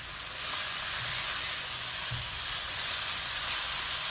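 Onion, ginger-garlic and ground-spice masala sizzling steadily in hot oil in a nonstick pan while it is stirred with a silicone spatula, the spices being roasted.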